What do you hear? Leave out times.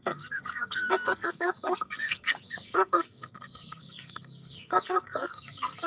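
Young Bangkok game chickens, about three months old, clucking in short, frequent calls as they peck feed off stone paving.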